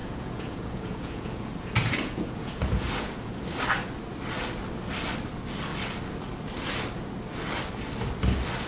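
Hands squeezing and kneading sugar moistened with syrup in a stainless steel pot, working it into bee sugar cake: a run of short scrunching strokes, about one and a half a second, starting about one and a half seconds in, with a few low knocks among them.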